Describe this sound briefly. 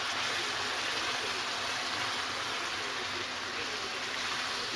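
Minced-meat and mushroom sauté sizzling and bubbling in its juices in a frying pan as a wooden spoon stirs it.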